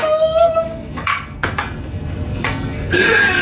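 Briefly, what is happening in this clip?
Table tennis rally.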